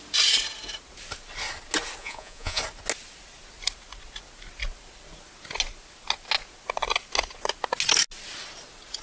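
Tin snips cutting a strip from thin copper sheet: a string of short, sharp snips and clicks, bunched closest together about seven to eight seconds in.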